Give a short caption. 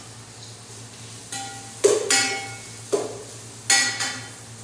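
Metal cookware clanking on the stove.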